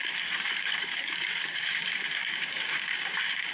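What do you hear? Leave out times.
Underwater ambient noise picked up by a submerged GoPro: a steady, crackling hiss made of many tiny clicks. A few brief low knocks come through.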